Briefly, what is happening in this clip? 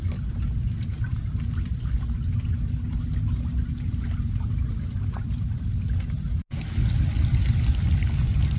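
Steady rain falling and dripping onto a swamp lake and wet ground, with scattered fine drop ticks over a low rumble.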